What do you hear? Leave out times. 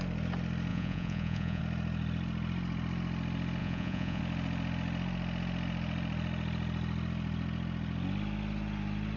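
Kubota L2501 compact tractor's three-cylinder diesel engine running steadily, getting gradually louder as the tractor drives closer.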